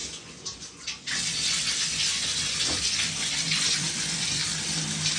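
Water from a bathtub tap running into the tub, quiet at first and then gushing steadily at full flow from about a second in.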